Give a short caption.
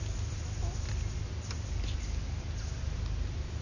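Outdoor ambience: a steady low rumble with faint, short high-pitched bird chirps now and then and a few soft clicks.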